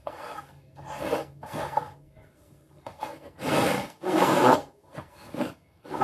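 Wooden battens sliding and scraping across a wooden saw table: a series of rubbing strokes, the two longest and loudest close together near the middle.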